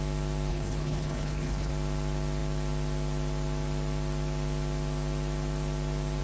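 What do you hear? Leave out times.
Low, steady electrical hum with a faint hiss, unchanging throughout: mains hum in the audio line.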